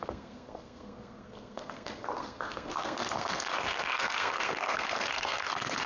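Audience applauding, starting about one and a half seconds in and quickly building to steady, dense clapping.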